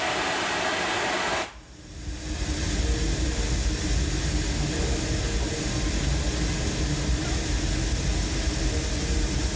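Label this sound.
steam locomotive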